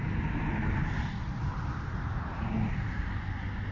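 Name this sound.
road traffic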